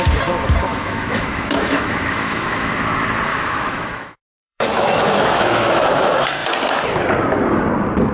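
Skateboard wheels rolling on rough pavement, with sharp wooden clacks of the board popping and landing. The sound cuts out for a moment about four seconds in. Near the end the board scrapes onto a concrete ledge.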